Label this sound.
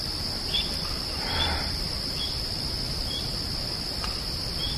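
bird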